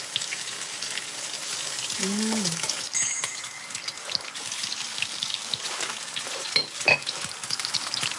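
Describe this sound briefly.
Strips of pork belly sizzling in an oiled frying pan: a steady hiss of frying fat with scattered crackles and pops as the oil spatters.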